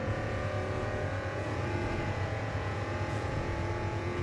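Car engine sound running at fairly steady revs, laid over a diecast car racing on the track.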